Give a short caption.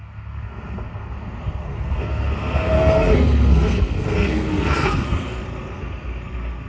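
DSB IC3 diesel multiple unit running through the station at speed.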